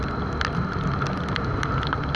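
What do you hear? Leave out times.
Motorcycle engine running steadily at cruising speed on a wet road, with wind and tyre noise. Raindrops hitting the camera make irregular sharp clicks throughout.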